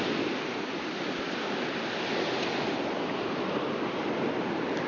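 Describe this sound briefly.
Small surf breaking and washing up a sandy beach: a steady rush of waves.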